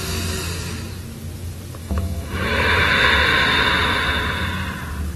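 A person breathing audibly into the microphone: a short breath at the start, then a longer, louder breath from about two and a half seconds in, over a steady low electrical hum.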